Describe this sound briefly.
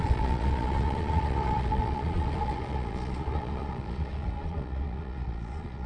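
Freight train rolling past, its cars rumbling over the rails.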